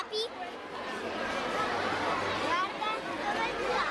via 4 Novembre, Parabiago, Scuole Manzoni